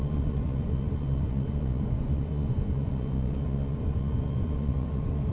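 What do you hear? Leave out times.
Cabin noise of an Airbus A330-200 landing.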